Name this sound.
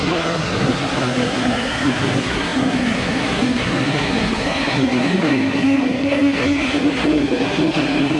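motor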